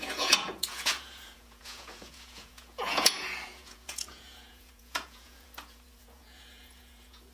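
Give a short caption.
A metal rod being threaded by hand with a round die in a die stock, the rod held in a bench vise: intermittent metal scraping and clicking as the die is turned.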